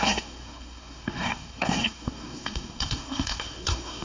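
Magnetic pen of a Fisher-Price Doodle Pro drawing board tapping and scraping on the plastic screen as strokes are drawn: irregular clicks and short scratches, more frequent in the second half.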